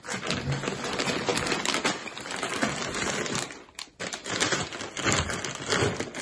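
Plastic wrapping crinkling and rustling as hands handle plastic-packed textiles in a sofa's storage compartment, in two stretches with a short pause about three and a half seconds in.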